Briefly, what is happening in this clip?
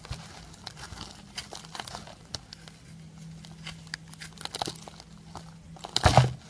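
A knife blade carving and scraping into a crumbly block of pressed soap pieces, making irregular crunching, crackling scrapes as chunks and shavings break away.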